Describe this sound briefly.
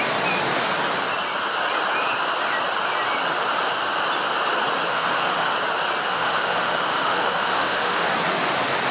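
Mountain stream water rushing and splashing steadily over boulders.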